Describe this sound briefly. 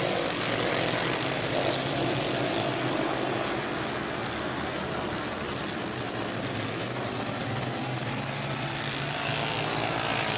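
Racing kart engines running as a pack laps a dirt oval.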